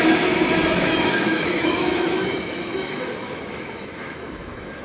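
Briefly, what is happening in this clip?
Freight train of tank wagons rolling past close by.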